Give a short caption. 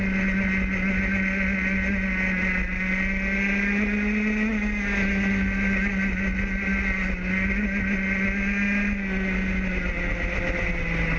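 Racing kart's two-stroke engine heard from onboard, running hard throughout. Its pitch drops as the kart slows for corners and climbs again as it accelerates down the straights.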